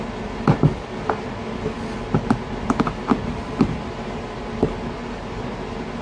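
Screwdriver turning a metal screw into the center of a Sullivan fuel tank's stopper, giving about a dozen small, irregular clicks and creaks as the screw cuts its own threads. The clicks stop about five seconds in.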